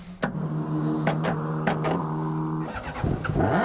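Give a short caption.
Formula Predator's single-seater race car engine running: idling.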